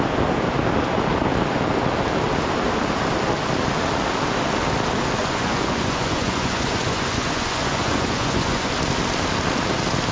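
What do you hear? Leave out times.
Heavy rain pouring steadily onto trees, leaves and a village lane: an even, unbroken hiss of rainfall.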